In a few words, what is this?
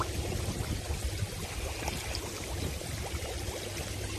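water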